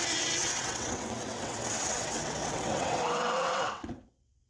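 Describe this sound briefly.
Philips electric stick blender running in a tall beaker, puréeing tomatoes and vegetables for a chilli sauce. It starts with three short bursts.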